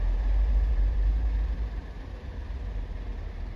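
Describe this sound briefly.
Heavy vehicles moving in a ferry port.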